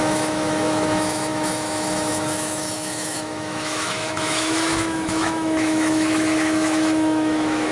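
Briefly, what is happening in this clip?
Vacuum running with its nozzle held against freshly drilled holes in a concrete wall, clearing out the drilling dust: a steady motor whine under a rushing of air.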